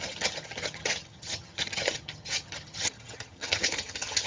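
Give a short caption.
A hand-made high-carbon steel cleaver slicing through a hand-held sheet of paper: a quick, irregular run of short crisp cuts and paper rustles, the usual test of a freshly sharpened edge.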